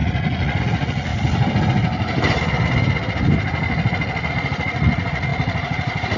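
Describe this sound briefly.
Engine of a homemade karakat, a big-tyred amphibious ATV, running under way.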